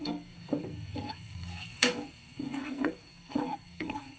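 Steel spatula stirring and scraping thick masala around a kadai in a quick run of short scrapes, the loudest about two seconds in. A faint sizzle of the masala frying sits underneath.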